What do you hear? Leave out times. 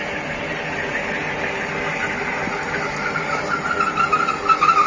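Rebar threading machine's rotating chaser die head cutting a thread onto a TMT bar, with coolant spraying. A loud whistling squeal runs throughout, slowly falling in pitch and growing louder as the cut goes on.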